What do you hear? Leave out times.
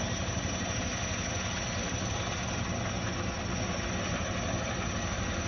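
Firefighting helicopter running close by: a loud, steady turbine whine high above the rotor and engine noise.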